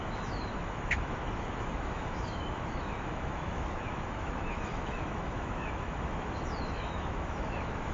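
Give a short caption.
Outdoor ambience of steady background hiss with small songbirds chirping again and again in short, high, downward-sweeping notes, and a couple of sharp clicks.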